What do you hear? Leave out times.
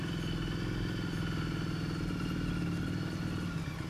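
Motorcycle engine running at low revs while the bike is ridden slowly, its note rising and falling gently.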